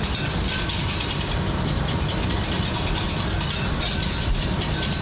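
Wire whisk beating egg yolks and a little water in a stainless-steel saucepan: a rapid run of clicking strokes of the wires against the pan, whipping up the base for a béarnaise, with one sharper knock near the end. A steady low hum lies underneath.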